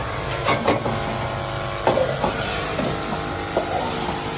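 Chicken and bitter gourd curry frying in a steel kadai, with a steady sizzle. A metal spoon knocks and scrapes against the pan a few times as it is stirred, most sharply about two seconds in and near the end.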